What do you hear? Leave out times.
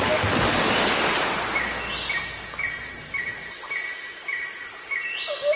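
Outdoor birdsong and calls.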